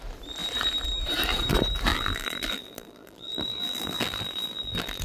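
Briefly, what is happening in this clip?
Footsteps crunching on gravel and dry pine needles, in scattered strokes.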